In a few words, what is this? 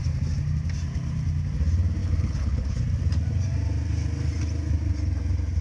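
UTV engine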